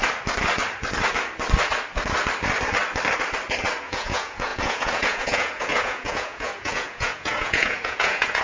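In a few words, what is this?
firecrackers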